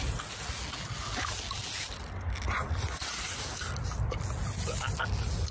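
Handling noise from a hand-held phone being moved around: a low steady rumble with a few faint, scattered clicks.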